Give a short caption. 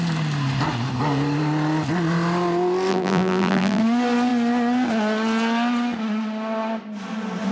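Sports-prototype race car engine revving hard and dropping back again and again as the car accelerates and brakes through a cone slalom, its pitch repeatedly climbing and falling with the gear changes.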